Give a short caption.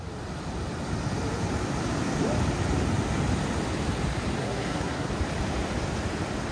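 Sea surf washing onto a beach, a steady rushing noise.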